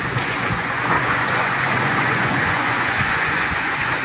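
Lexus GX470's V8 engine running at low revs as the SUV crawls over a rutted dirt trail, a steady low rumble under an even rushing noise.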